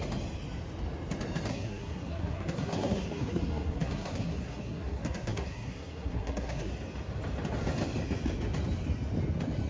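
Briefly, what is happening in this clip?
Double-stack intermodal container well cars of a freight train rolling past at close range: a steady loud rumble of steel wheels on the rails, with repeated clicking as the wheels cross rail joints.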